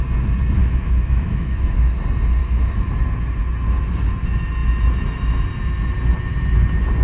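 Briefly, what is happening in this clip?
2016 Energica Eva electric motorcycle underway: a steady wind rumble on the handlebar-mounted microphone, with the thin high whine of the electric drivetrain rising and falling slightly as road speed changes.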